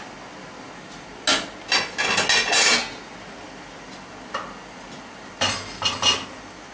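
Metal kitchen utensils (a ladle and a long-handled skimmer) clanking against stainless steel pots: a quick run of clanks about one and a half seconds in, a single click, then another short run of clanks a few seconds later.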